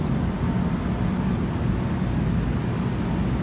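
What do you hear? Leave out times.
Steady city street ambience with a low traffic rumble.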